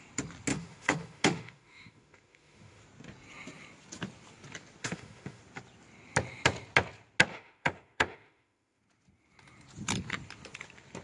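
Sharp knocks on a wooden plank roof deck covered in roofing underlayment. They come irregularly at first, then in a run of about six a little under half a second apart, followed by a brief lull and a few more near the end.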